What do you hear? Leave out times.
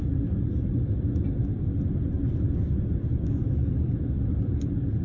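Steady low rumble of jet engines and rushing air inside an airliner cabin in flight.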